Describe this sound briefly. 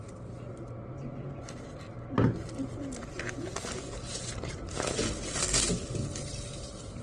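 Paper and ribbon rustling and crinkling as a ribbon tie is unwound from a handmade paper junk journal.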